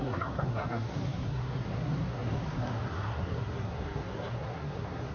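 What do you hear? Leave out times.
Steady roar of gas burners under large bánh xèo pans as crepes fry in them, with faint voices in the background.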